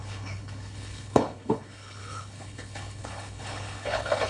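Kitchen handling sounds: two sharp knocks about a second in, as a ceramic bowl of chicken bites is set down on a wooden chopping board, then a longer stretch of handling noise near the end, over a steady low hum.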